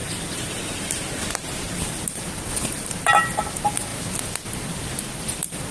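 Wood campfire crackling, with scattered sharp pops. About three seconds in, the steel frying pan gives a short ringing metallic clink.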